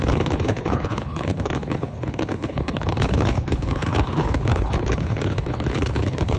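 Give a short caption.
Fireworks display: a rapid, continuous barrage of bangs and crackles from many shells going off at once.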